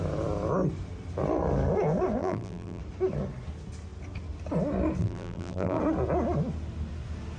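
Golden retriever puppy vocalizing in a string of short pitched calls during play, about five in all, the last a brief falling note near the end.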